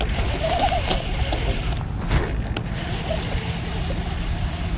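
Steady low wind rumble on the microphone over open water, with a few faint clicks and knocks from handling a baitcasting reel while retrieving a lure.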